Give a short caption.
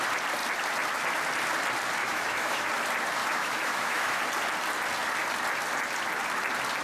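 Steady, sustained applause from a concert audience and the band members, an even clatter of many hands clapping.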